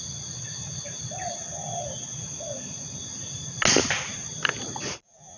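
A single shot from an Uklik bullpup air rifle (a modified Sharp Innova) about three and a half seconds in: one sharp crack with a short ring-out, then a smaller click under a second later. Before it, a steady high insect buzz and faint low bird calls.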